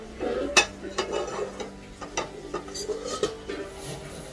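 Kitchen utensils and cookware clattering: a spoon stirring and scraping in a pan, with several sharp clinks scattered irregularly.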